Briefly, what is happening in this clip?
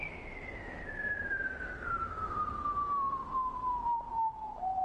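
A single pure, whistle-like tone that falls slowly and steadily in pitch from very high to middle.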